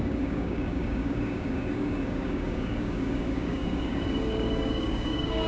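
Long Island Rail Road Kawasaki M9 electric multiple-unit train pulling out of a station, with a steady rumble and hiss. About four seconds in, a whine of several steady tones from the traction motors sets in as it picks up speed.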